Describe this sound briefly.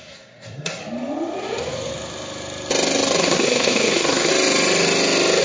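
Disc sander's motor spinning up with a rising whine.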